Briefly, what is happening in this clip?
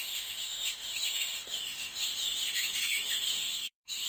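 Many baby chicks peeping together, a dense chorus of overlapping high-pitched cheeps.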